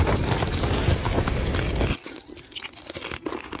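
Loud crackling crunch with a deep rumble for about two seconds, cutting off suddenly, followed by softer scattered crackles and clicks.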